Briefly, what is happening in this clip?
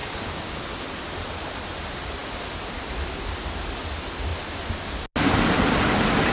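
Steady rush of water flowing over rocks in a stream near a waterfall.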